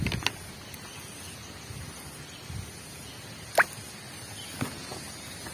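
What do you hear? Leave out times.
Steady high-pitched chirring of insects in farm undergrowth.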